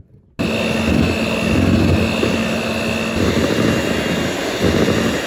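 Hamilton Beach electric hand mixer switched on about half a second in and running steadily with a whine, its beaters whipping egg whites and sugar toward firm peaks.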